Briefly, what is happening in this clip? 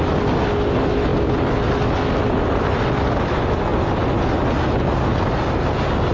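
Motorcycle engine running under way.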